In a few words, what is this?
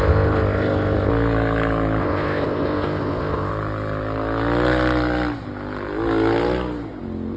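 jeep engine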